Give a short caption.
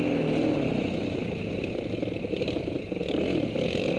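Dirt bike engine running under load on a trail, its revs repeatedly climbing and dropping with throttle and gear changes.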